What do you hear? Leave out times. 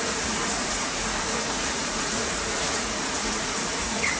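Ducklings giving a few short, soft peeps.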